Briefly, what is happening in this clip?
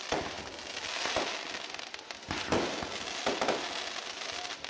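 Professional fireworks display firing a rapid, continuous barrage of bangs and crackling from many shots launched and bursting together, with no real pause.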